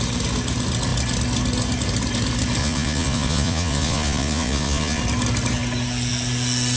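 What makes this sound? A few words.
car engine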